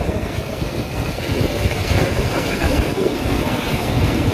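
Truck engine and road noise while driving: a steady low noise with no clear pitch.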